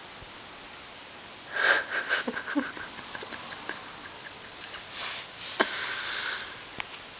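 Pug puppy's noisy snuffling breaths in two short bouts, starting about a second in, mixed with the rustle and scrape of a dry branch's twigs on carpet and a couple of sharp clicks.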